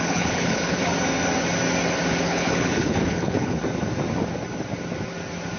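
Snack pellet extrusion line running: the extruder and its cooling fans make a steady machine noise with a constant low hum and a thin high whine over it.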